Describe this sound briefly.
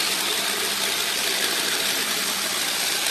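Electric jigsaw running steadily as its blade cuts through a wooden board.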